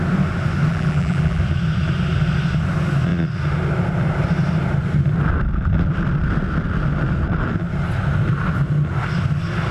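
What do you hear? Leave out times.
Wind and aircraft noise at the open door of a jump plane.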